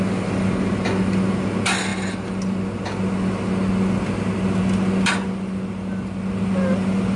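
Excavator's diesel engine running steadily, heard from inside the cab, with a few sharp knocks about one, two, three and five seconds in.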